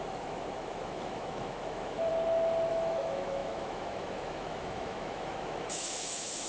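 Class 150 Sprinter diesel multiple unit's underfloor Cummins diesel engines running steadily as the two-car train departs. About two seconds in comes a brief two-note tone, high then lower, and near the end a steady hiss starts abruptly.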